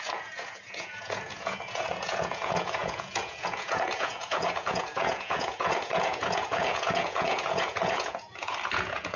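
Wire whisk beating a thick semolina cake batter in a stainless steel bowl, the wires clicking rapidly and rhythmically against the bowl, with a short pause near the end.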